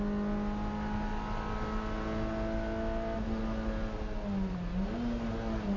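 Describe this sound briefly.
Toyota MR2 race car's engine heard from the onboard camera, running hard at full throttle.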